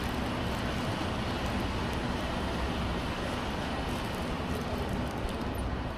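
Steady street traffic noise: a constant low rumble of passing vehicles.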